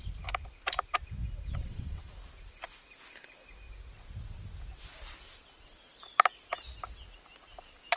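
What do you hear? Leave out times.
Outdoor ambience: low rumbling gusts, most likely wind on the microphone, come and go several times. Scattered sharp clicks and knocks sound over a faint steady high tone.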